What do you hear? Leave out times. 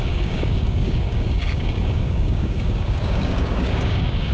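Wind buffeting the microphone over steady road and traffic rumble from a moving vehicle on a city street.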